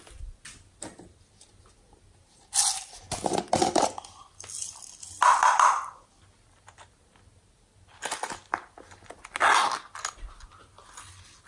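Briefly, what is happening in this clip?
Scattered short crinkles, squelches and taps from hands handling slime-making materials: a foam squishy toy squeezed, and a plastic piping bag of clay squeezed out over slime in a glass dish.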